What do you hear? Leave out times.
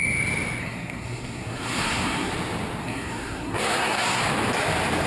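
Ice hockey play in an arena: skate blades scraping and carving on the ice, with scattered clacks of sticks and puck.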